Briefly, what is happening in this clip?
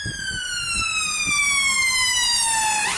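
Emergency vehicle siren passing: two slow rising-and-falling wails.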